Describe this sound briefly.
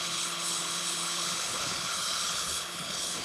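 Chrysler PT Cruiser's engine held at steady high revs during a burnout, its front tyres spinning on dirt.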